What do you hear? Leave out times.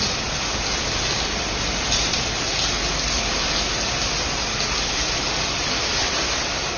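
Electric arc welding: the arc crackling and sizzling steadily as the weld is laid.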